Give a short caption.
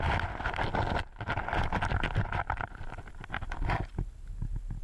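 Muffled underwater sound heard through a GoPro's waterproof housing in shallow water over pebbles.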